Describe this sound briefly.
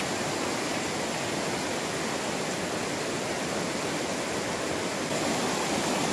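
Shallow river rushing over boulders in rapids, a steady wash of fast-flowing water.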